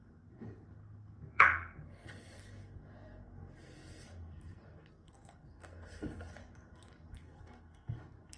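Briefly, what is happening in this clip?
Close-up eating sounds.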